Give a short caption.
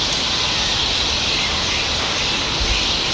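Outdoor ambience picked up by the phone's microphone.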